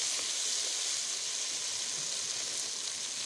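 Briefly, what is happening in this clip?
Sliced onions, chopped tomatoes and green chillies frying in hot oil in a pot: a steady sizzle, with a few faint ticks as a wooden spatula stirs them.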